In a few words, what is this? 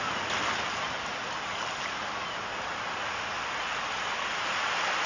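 surf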